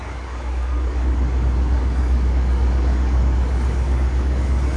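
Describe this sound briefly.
NJ Transit passenger train rolling past close by.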